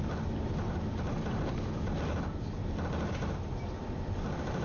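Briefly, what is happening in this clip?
Cabin running noise of a 1997 Hino Blue Ribbon HT city bus on the move, its M10U diesel engine droning under way.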